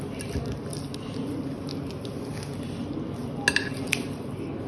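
Fork and knife cutting through air-fried chicken on a ceramic plate: soft scraping and small clicks, with a sharp ringing clink of metal on the plate about three and a half seconds in and a lighter one just after.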